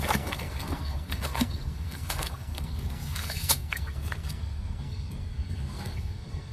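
Shallow muddy floodwater splashing and sloshing in short, irregular strokes as gloved hands and a small hand rake scrape and pull debris from a clogged street drain, over a steady low rumble. One sharper splash stands out about halfway through.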